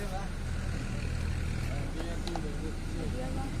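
A steady low engine hum, like a vehicle idling close by, under faint background voices.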